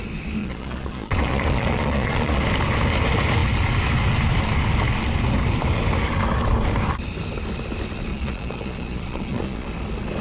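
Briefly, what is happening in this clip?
Rockrider XC100S mountain bike ridden along a dirt forest track: a steady rumbling noise of tyres on dirt and the bike rattling, with scattered small clicks.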